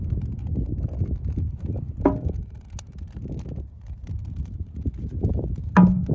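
Split firewood clunking as it is handled and set into a steel fire-pit ring, with one knock about two seconds in and a cluster of louder knocks, briefly ringing, near the end. A low wind rumble on the microphone runs underneath.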